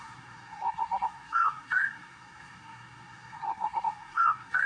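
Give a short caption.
Indian scimitar babbler calling: repeated phrases of mellow whistled hoots on one pitch, with short upslurred notes mixed in. The phrases come in quick runs separated by brief pauses.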